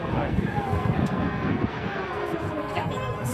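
Chatter of voices over a racing car's engine sounding in the distance, its pitch falling slowly.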